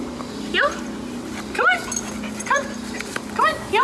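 A dog whining in short, rising yelps, about five of them, the loudest about two seconds in.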